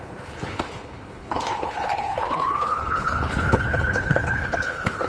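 Siren wailing: one tone comes in suddenly about one and a half seconds in, slowly rises in pitch, then falls again. Scattered sharp clicks and taps of stick, puck and skates on the asphalt rink sound beneath it.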